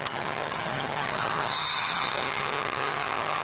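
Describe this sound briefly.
Indoor volleyball match: a volleyball being hit and bouncing on the court at irregular moments, over a continuous mix of players' and spectators' voices, shouts and calls.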